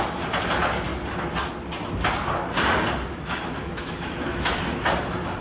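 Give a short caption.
Diesel engine of a Caterpillar 312-based amphibious excavator running steadily.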